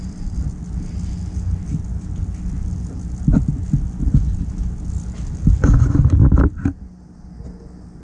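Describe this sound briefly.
Handling noise as small blaster parts, a nylon spacer and a metal rod, are worked by hand: scattered light clicks and rustles over a low rumble.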